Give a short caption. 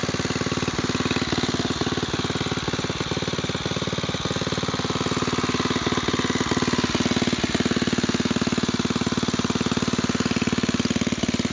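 Single-cylinder Briggs & Stratton Model A engine on a 1937 Stearns mower running steadily, with fast, even firing beats.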